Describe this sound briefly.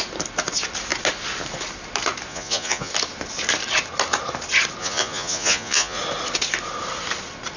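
Cardfight!! Vanguard trading cards being swept together and gathered into a stack on a playmat: rustling slides and sharp little clacks as the cards knock against one another.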